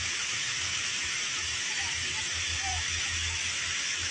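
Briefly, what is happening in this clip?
Waterfall pouring down a rock face, a steady rushing hiss of falling water.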